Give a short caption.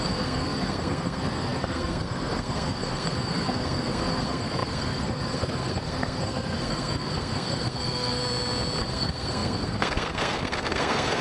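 RC airplane's motor and propeller running at steady cruise with a high, even whine, heard from a camera on the airframe over wind rushing past.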